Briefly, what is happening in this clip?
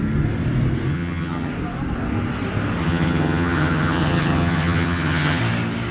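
Street traffic on a busy multi-lane road: car engines passing, several of them accelerating with rising pitch.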